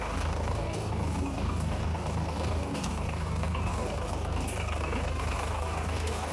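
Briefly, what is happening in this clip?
Tractor engine running with a loud, steady low drone, heard from inside the cab while it drives a Rivière Casalis KR40 small square baler.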